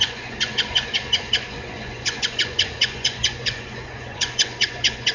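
Cockatiel making runs of short, sharp kissing clicks, about five a second, in three bursts with short pauses between. These are his imitation of the smacking sounds people make to call a dog.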